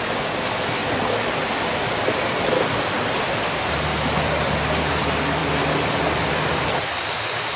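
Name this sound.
insects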